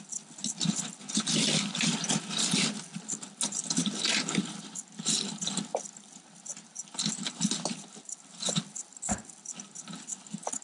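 Bark-chip substrate rustling and clicking in irregular bursts as a toad held by a garter snake scrabbles and kicks, loudest about one and four seconds in.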